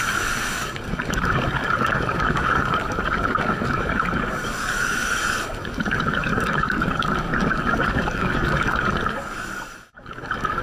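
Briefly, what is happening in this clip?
Underwater sound picked up through a dive camera's housing: a steady crackling hiss.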